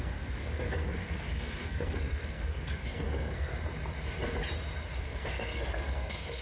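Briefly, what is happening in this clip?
Freight train wagons rolling steadily past close by: continuous rumble of wheels on rails with rapid clatter over the rail joints and occasional high-pitched wheel squeal.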